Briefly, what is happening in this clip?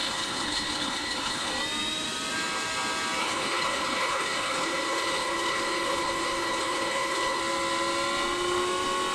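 Small brushless drone motor (about 2300 KV, on a 4-cell battery) spinning a 3-inch propeller fitted with a 3D-printed PLA guard ring. It makes a steady whine of several stacked tones that shifts in pitch a few times as the speed changes.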